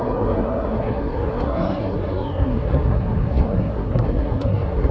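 Steady jet roar from an F-15C Eagle's twin Pratt & Whitney F100 afterburning turbofans as the fighter flies its display overhead.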